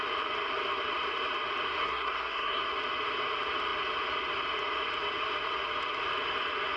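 Steady static and hiss from a Ranger VR-9000 CB/11-metre radio's speaker, tuned to 26.925 MHz on the lower band with no clear station coming through.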